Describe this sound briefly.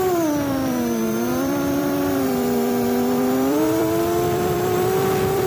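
Explorer LR FPV quadcopter's motors and propellers whining steadily in flight, with rushing air.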